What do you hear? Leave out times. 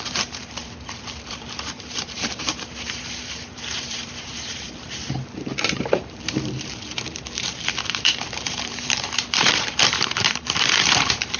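Intermittent rustling and crinkling from handling hair-dye supplies.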